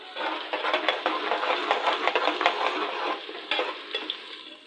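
A metal ladle stirring sliced onions and garlic frying in oil in a metal pot, with quick scraping clicks against the pot over a sizzle. The stirring eases off after about three seconds, with a few more taps after that.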